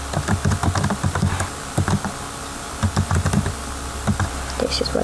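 Computer keyboard typing: quick runs of keystrokes with short pauses between them.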